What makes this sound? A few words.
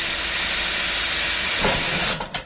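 cordless drill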